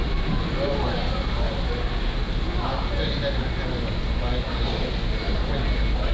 Dabei Rd., Shilin Dist. - Small alley
Small alley, in front of the Convenience store